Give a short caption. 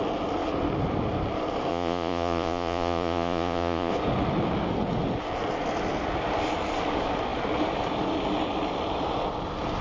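Steady loud rush of wind over the microphone and the hum of a gravity speed trike's wheels rolling fast on rough asphalt, with no engine sound.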